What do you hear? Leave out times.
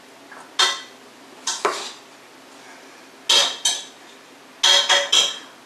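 A small fork and a ceramic bowl clinking and knocking against a plastic high-chair tray as a toddler eats: about eight light knocks and clinks.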